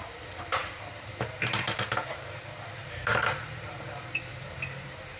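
Baby lovebird chicks moving on a wooden floor: irregular clicks and taps, with a quick cluster about two seconds in and the loudest knocks a little after three seconds, and two faint short high peeps near the middle.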